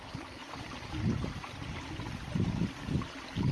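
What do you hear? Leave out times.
Small cascade of stream water pouring over a rock into a shallow pool, splashing and gurgling in uneven surges.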